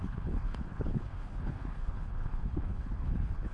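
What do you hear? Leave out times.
Wind rumbling on the microphone, with the steady whine of a small quadcopter drone's propellers as it flies around.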